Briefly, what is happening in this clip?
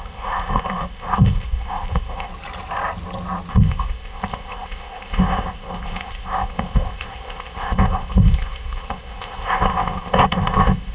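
Kayak paddling on calm water.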